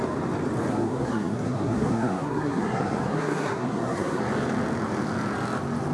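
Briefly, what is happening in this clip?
A pack of Brisca F1 stock cars racing, their V8 engines running loud and continuous, the pitch rising and falling as the cars lap and pass.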